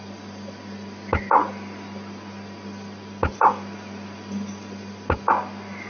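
Online chess move sounds: three times, a sharp mouse click followed a split second later by the site's short wooden 'plop' as a piece lands, about two seconds apart, over a faint electrical hum.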